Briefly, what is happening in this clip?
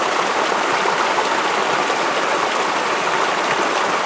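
Small waterfall splashing over rocks into a shallow pool: a steady, unbroken rush of falling and bubbling water.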